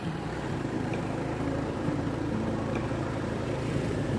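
Motorcycle engine running at a fairly steady note while riding up a hill road, under a constant rush of wind and road noise.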